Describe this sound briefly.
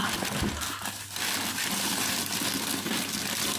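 Crinkling and rustling from something being handled right by the microphone.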